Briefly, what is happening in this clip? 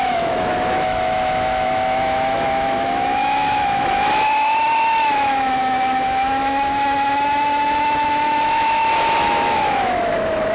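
The whine of the four Racerstar BR2205 2600KV brushless motors on an FPV racing quadcopter, recorded raw by its onboard Runcam 3 camera. It is a loud, shrill whine whose pitch dips and rises with the throttle.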